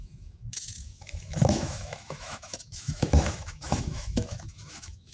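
Cardboard box being opened by hand: the taped flaps pulled apart and folded back, with rustling and crackling of cardboard and a few sharp knocks, the two loudest about a second and a half and three and a half seconds in.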